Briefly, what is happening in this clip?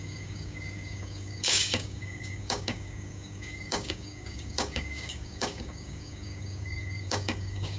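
Sharp plastic clicks, many in quick pairs, as the push buttons on a solar inverter's control panel are pressed and released, over a dozen times in the first three quarters. Under them runs a steady low hum with a faint high pulsing chirp.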